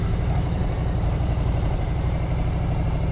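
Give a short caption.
Harley-Davidson CVO Road Glide's Milwaukee-Eight 117 V-twin running at a steady pitch under way, heard from the saddle.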